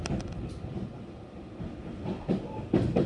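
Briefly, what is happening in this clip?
Train running along the track as heard from inside the car: a low rumble with the clickety-clack of wheels over rail joints. The sound grows steadily louder and the clicks come more often as the train picks up speed.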